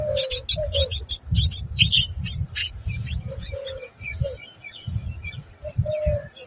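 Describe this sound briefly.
Steady high-pitched insect trill running throughout, with scattered bird chirps and short calls over it. Bursts of low rumbling noise come and go through the first two-thirds.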